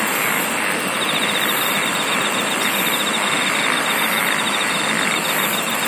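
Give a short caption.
Insects singing in a dense, steady chorus. A continuous high-pitched buzz sits under a shrill pulsing layer.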